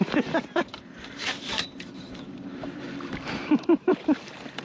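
A hooked bass splashing at the water's surface beside a bass boat, with scattered knocks and clicks of gear inside the boat and a few brief grunts.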